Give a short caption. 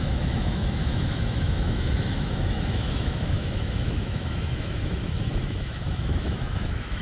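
A jet airliner's engines rumble low during its landing roll on the runway, the noise slowly fading as the aircraft moves away.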